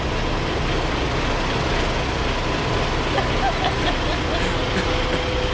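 Semi-truck's diesel engine idling: a steady low rumble that holds unchanged.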